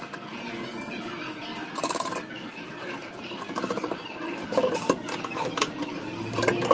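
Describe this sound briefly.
Metal parts clinking and tapping as steel square tubing, a pillow-block bearing, bolts, a screwdriver and pliers are handled and fitted together on a wooden workbench. There are scattered sharp clinks, some louder, with quieter handling between them.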